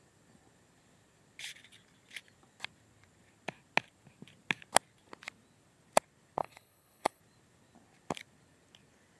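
Bare feet walking over dry grass and stubble: a scattered run of sharp crackles and snaps, about a dozen spread unevenly over several seconds, with brief rustles near the start and near the end.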